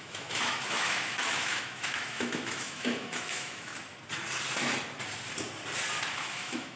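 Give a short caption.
Irregular knocks, clicks and rubbing from things being handled and wiped on a glass TV stand.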